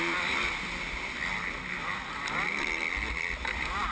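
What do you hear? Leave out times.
Motocross bike engine heard from an onboard camera, revving hard and falling back again and again as the rider accelerates, shifts and brakes for turns.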